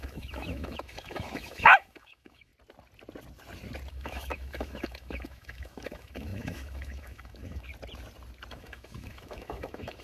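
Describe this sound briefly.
Dogs and puppies eating together from one bowl: many small wet smacks, laps and chewing clicks over a low steady hum.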